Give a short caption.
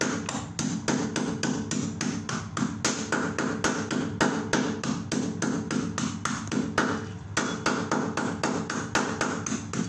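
Meat cleaver chopping a skinned black chicken on a plastic cutting board.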